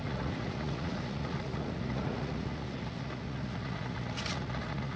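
A vehicle engine idling steadily, a low hum under a wash of wind noise, with a brief hiss near the end.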